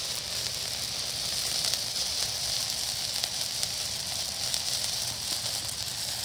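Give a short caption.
Ground-planted firework fountain burning, a steady hiss of spraying sparks with faint scattered crackles.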